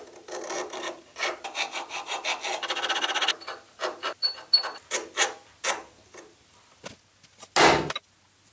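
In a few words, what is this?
hammer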